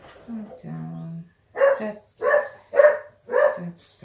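A dog whines briefly, then barks four times in quick, even succession.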